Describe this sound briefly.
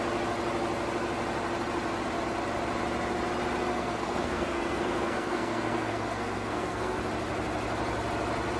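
Praga V3S truck's air-cooled Tatra six-cylinder diesel running under way, heard from inside the cab.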